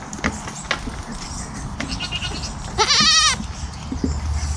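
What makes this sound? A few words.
goat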